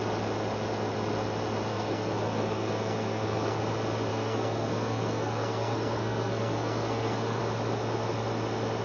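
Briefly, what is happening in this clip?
Steady ride noise on a mountain bike's action camera, likely wind on the microphone and tyres rolling.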